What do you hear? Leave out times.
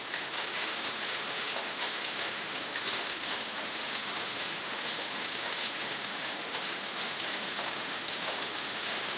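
Rain falling steadily.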